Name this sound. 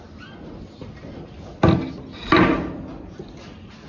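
knock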